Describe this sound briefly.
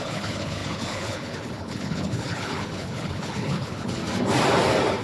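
Pet food production line machinery running: a steady mechanical hum with a constant whine.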